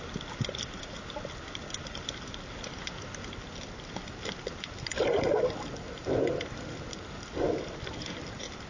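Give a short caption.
Underwater sound on a coral reef: a constant faint crackle of small clicks, with a few short bubbling, gurgling bursts.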